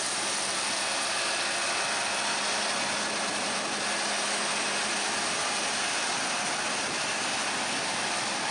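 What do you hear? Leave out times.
Fendt Ideal 9T combine harvester and Fendt 720 Vario tractor running together at working speed, a loud, steady machine drone with a constant hum.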